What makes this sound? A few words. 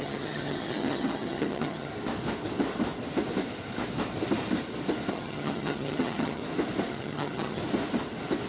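train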